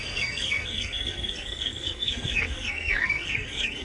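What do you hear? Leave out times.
Spinning reel cranked fast to bring in a hooked fish: its gears whine.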